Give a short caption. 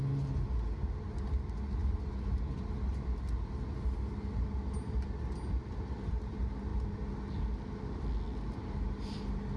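Cabin noise inside a Boeing 737 MAX 8 taxiing after landing: a steady, loud low rumble.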